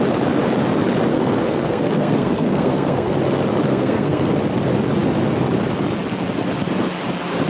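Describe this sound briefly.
Helicopter in flight.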